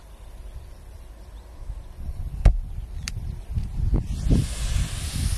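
Wind rumbling on the microphone, with a sharp click a little over halfway in, a lighter one just after, and a few low thumps. A hiss rises over the last second and a half.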